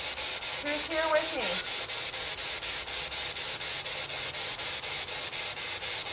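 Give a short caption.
Radio static.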